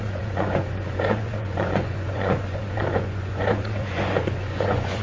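Motorised baby swing running: faint soft swishes, evenly about every 0.6 seconds, over a steady low hum.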